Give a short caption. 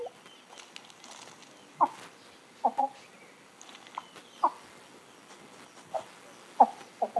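Chicken clucking: a series of short, sharp clucks, some in quick pairs, spaced irregularly.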